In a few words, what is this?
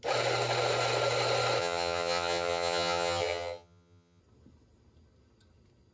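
coffee grinder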